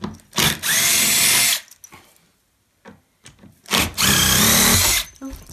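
Cordless drill-driver backing screws out of a sofa bed's arm frame, in three runs of about a second each. The motor's whine rises as the first two runs start, with faint clicks of handling in the gaps.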